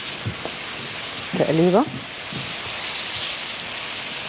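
Chopped onion and garlic frying in butter and oil in a pan, with floured chicken frying in a second pan: a steady sizzling hiss, with light stirring by a silicone spatula.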